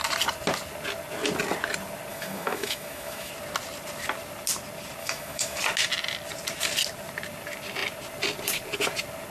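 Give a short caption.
Small irregular clicks and ticks of stick-on rhinestones being picked off a plastic sheet and pressed onto a paper page, with fingers handling the sheet, over a faint steady hum.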